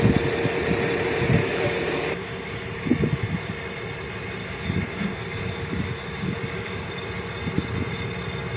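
Excavator's diesel engine idling, a steady drone that drops in level about two seconds in.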